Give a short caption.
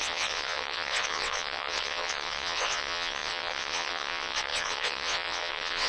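A steady rush of flowing, trickling water, even in level with no breaks or changes.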